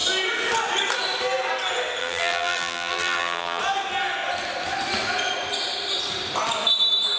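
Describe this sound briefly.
Basketball game on a hardwood court: a ball bouncing as it is dribbled, under voices of players and coaches calling out, echoing in a large sports hall.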